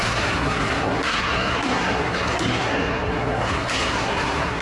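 Sounds of ice hockey play in an indoor rink: five or six sharp clacks and scrapes of sticks, puck and skates on the ice, spaced about a second apart. They ring out over the steady hiss of the hall.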